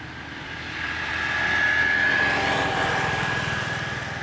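A passing engine: a steady hum with a high whine that swells to a peak about two seconds in and then fades away.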